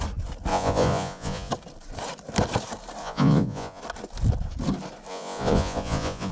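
A cardboard parts box being opened and rummaged through by gloved hands: rustling cardboard with a string of irregular knocks and clicks as the parts inside are handled.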